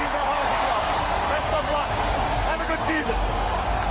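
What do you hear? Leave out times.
Hockey arena crowd noise: a dense wash of many voices cheering and chattering.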